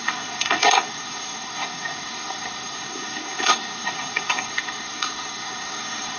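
Clicks and clacks of a Dual CS 505-3 turntable's tonearm and control levers being handled by hand: a quick cluster of clicks about a second in, one sharp click near the middle, then a few light ticks.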